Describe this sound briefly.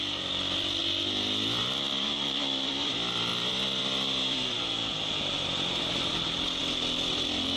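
Husqvarna 501 enduro motorcycle's single-cylinder four-stroke engine, ridden along a dirt road. Its pitch rises and falls over and over as the throttle opens and closes, over a steady hiss of wind and road noise on the onboard microphone.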